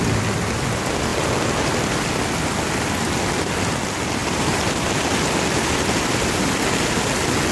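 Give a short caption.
Steady rush of rain falling and floodwater flowing across a street.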